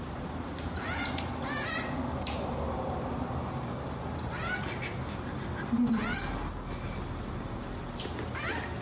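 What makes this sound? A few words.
marmoset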